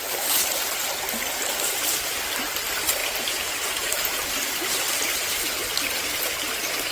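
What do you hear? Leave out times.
Steady rushing of a stream, with a few faint clicks.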